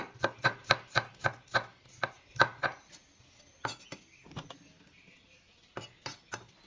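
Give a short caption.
Kitchen knife slicing fresh ginger into matchsticks on a wooden cutting board.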